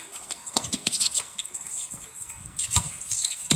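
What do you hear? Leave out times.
A basketball bouncing on an outdoor asphalt court as a player dribbles: irregular thuds.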